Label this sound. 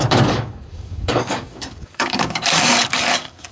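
power drill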